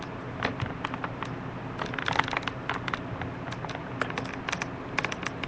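Irregular sharp clicks and scratches, densest one and a half to two and a half seconds in, over a steady low electrical hum.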